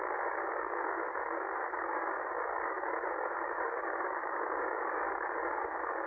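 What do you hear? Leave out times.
Steady static hiss, thin and cut off at top and bottom like an open telephone line, holding level throughout.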